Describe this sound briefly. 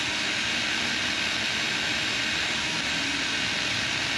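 Cordless drill spinning a small sanding drum against the metal of a brake pad to make a tight-fitting pad fit its caliper bracket.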